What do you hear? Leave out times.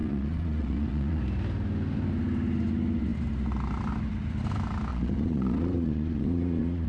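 ATV engine running at low trail speed, its revs rising and falling briefly a few times as the throttle is worked over rough ground.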